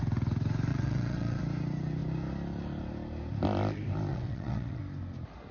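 Dirt bike engine running at a steady throttle, its note fading away over the second half. There is a brief sharp clatter a little past halfway.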